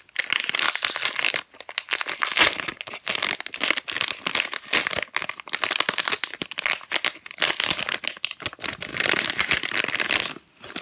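A thin printed plastic retail bag crinkling and crackling as hands pull it open, with sharper snaps about two and four and a half seconds in. The crinkling stops about ten seconds in.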